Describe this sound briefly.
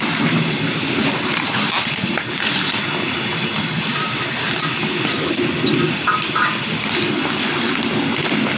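Wood campfire crackling, with scattered sharp pops and snaps over a steady low rumble.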